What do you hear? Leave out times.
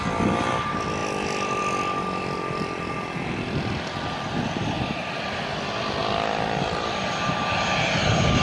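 ATR 72 twin-turboprop airliner on approach passing close by.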